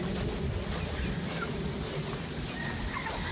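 Footsteps swishing through grass, with a few faint short chirps and a thin steady high whine behind them.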